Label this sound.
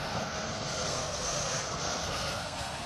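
airliner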